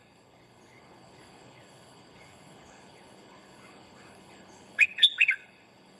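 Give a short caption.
Bulbul (merbah) calling.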